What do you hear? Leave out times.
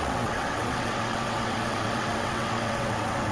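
Motorcycle riding on the road, picked up by a camera down by the chain: a loud, steady rush of road and drive-chain noise over the hum of the Suzuki SV650's V-twin engine.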